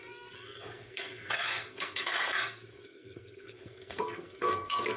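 Metal spoon scraping and clinking against an aluminium pressure cooker while green peas are stirred as they fry in butter. There are three short scrapes in the first half, and sharp ringing clinks on the pot's metal from about four seconds in.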